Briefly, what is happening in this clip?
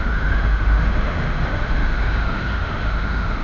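Motorcycle running at road speed, heard through a rider's microphone with a heavy wind rumble and a steady engine note that wavers slightly up and down.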